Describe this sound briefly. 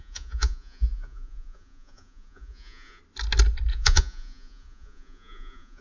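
Computer keyboard typing in three short bursts of keystrokes, with scattered lighter clicks between them, as new values are entered into settings fields.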